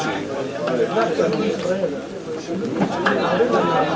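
Several people's voices talking and calling out over one another, with no single clear speaker.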